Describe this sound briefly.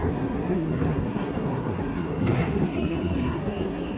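R46 subway car running on the rails, heard from inside the car.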